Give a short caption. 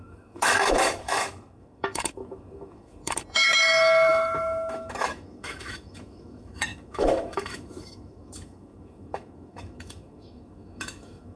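Spoon and fork clattering and clinking against plates and bowls of food.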